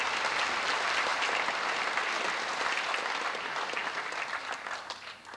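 Theatre audience applauding, the applause thinning to a few last claps and dying away near the end.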